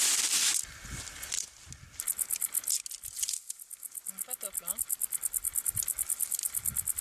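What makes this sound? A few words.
tent fabric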